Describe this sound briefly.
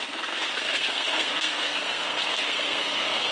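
Dirt bike riding down a rough, rocky trail: a steady noisy rush of engine, wind and tyres, peppered with many small clicks and knocks from the rocks, broken by a few abrupt drop-outs.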